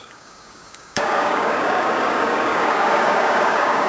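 A handheld gas torch clicks alight about a second in, then its flame gives a steady hiss, used to burn in a lantern's new mantles.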